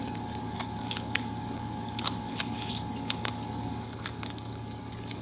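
Pomsky dog chewing and tearing a crisp bok choy leaf: a scattered run of small sharp crunching clicks, with a steady low hum underneath.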